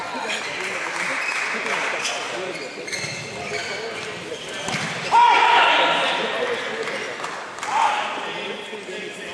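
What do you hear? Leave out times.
Indistinct voices echoing in a large sports hall, with a few sharp knocks now and then.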